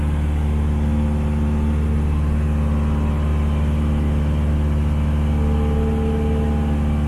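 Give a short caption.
Cessna 172's piston engine and propeller droning steadily in cruise flight, heard from inside the cabin.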